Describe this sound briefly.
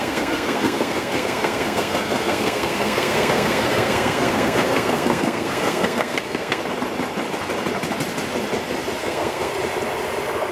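Electric-hauled freight train passing close by.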